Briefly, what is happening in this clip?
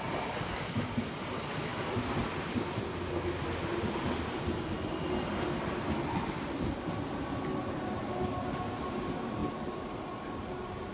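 Six-car Tobu Urban Park Line electric commuter train pulling into the station past the platform.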